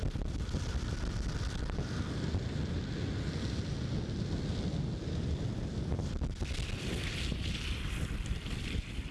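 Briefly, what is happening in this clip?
Heavy wind buffeting and rushing over the microphone, a dense steady rumble, as on a fast downhill skateboard run.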